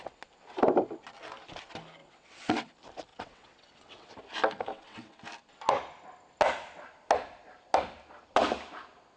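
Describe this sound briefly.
Repeated chopping blows into wood, likely with an axe or machete. A few scattered strikes come first.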